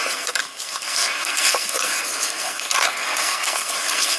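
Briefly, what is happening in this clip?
Footsteps and legs brushing through dense, dry field vegetation.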